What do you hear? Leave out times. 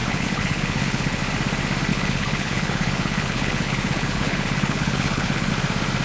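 Go-kart engines idling steadily.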